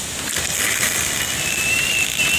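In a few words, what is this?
fishing reel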